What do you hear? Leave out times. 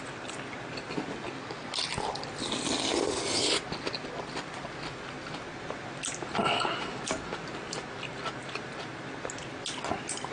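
A person chewing and biting food close to the microphone, as in a mukbang: irregular wet mouth clicks and smacks, with a few louder bites scattered through.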